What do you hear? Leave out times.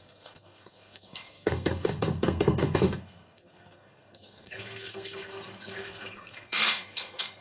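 A spoon clinking and scraping against a steel bowl, stirring a dry flour mix, in quick repeated ticks.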